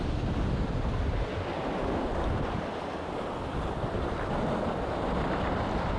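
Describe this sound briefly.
Sea waves washing and splashing against the concrete blocks of a breakwater, with wind buffeting the microphone.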